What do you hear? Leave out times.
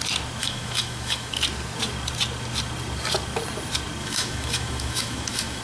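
Small hand screwdriver with a T6 Torx bit backing out the small body screws of a Cold Steel Recon 1 folding knife: faint, irregular light metal clicks and ticks.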